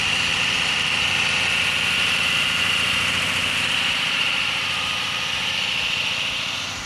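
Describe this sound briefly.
Doosan diesel engine of a tracked excavator idling steadily, heard close up in the open engine bay.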